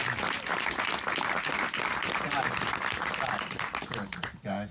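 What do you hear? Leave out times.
Audience applauding.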